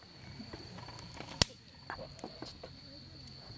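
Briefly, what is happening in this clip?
Insects, crickets or similar, trilling as one steady high-pitched tone.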